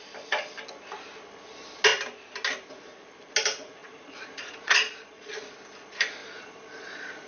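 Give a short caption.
Scattered light metallic clinks and taps as a copper air line and its flare nut are handled and fitted against an air compressor's pump head, about a dozen at irregular intervals.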